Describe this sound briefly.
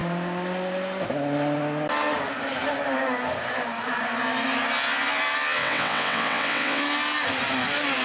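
Rally cars at full throttle, several in turn: each engine climbs steadily in pitch through the gears, with quick drops at each upshift before pulling again.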